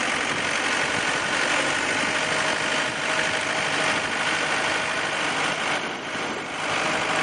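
Compact farm tractor engine running steadily as the tractor drives along a dirt road, with a brief dip in loudness about six seconds in.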